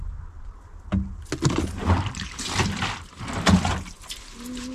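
Liquid poured from a plastic bottle onto a metal tray, splashing unevenly for a few seconds. Near the end a low steady hum starts.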